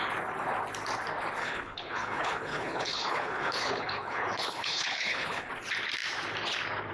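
Rustling with scattered light taps and scrapes, close to a clip-on microphone: handling noise as something is moved near the mic, over a low steady room hum.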